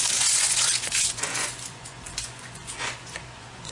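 Clear plastic wrapper of a trading-card pack being torn open and crinkled, loudest over the first second and a half, then a few faint ticks as the cards are handled.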